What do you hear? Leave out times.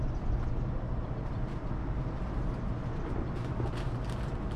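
Steady low rumble of urban background noise, with a few light clicks and clatters scattered through it.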